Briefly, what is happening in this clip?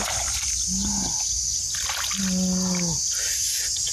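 Irregular splashing and sloshing of feet wading through shallow water and mud in a flooded rice paddy, over a steady high-pitched insect drone.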